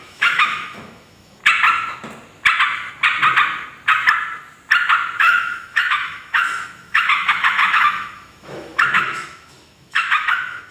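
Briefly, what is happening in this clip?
Yellow-vented bulbul (trucuk) calling noisily.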